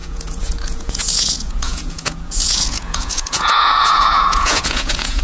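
Fingers peeling a boiled maodan, a half-developed chicken embryo egg: small crackles and scrapes as the shell and membrane are picked at, then a louder, longer tearing sound about three and a half seconds in as the membrane is pulled off the feathered chick.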